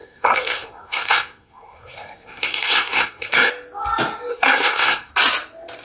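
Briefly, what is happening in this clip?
Table knife spreading butter over a slice of toasted bread on a plate.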